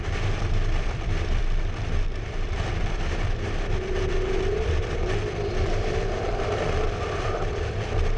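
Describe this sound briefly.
McLaren MP4-12C Spider's twin-turbo V8 cruising at a steady highway speed with the roof down. The engine's drone is steady under wind and tyre noise, with wind rushing over a microphone mounted outside the car.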